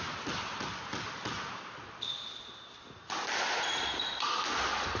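A squash rally: the ball smacking off rackets and the court walls, with quick footsteps and rubber-soled shoes squeaking on the wooden floor. The hits are louder from about the middle on, and the squeaks come in the second half.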